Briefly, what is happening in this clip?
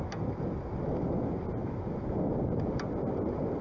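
Wind buffeting a bicycle-mounted microphone while riding, with road traffic going by.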